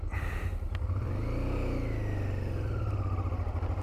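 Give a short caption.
Honda Transalp motorcycle engine pulling away and accelerating.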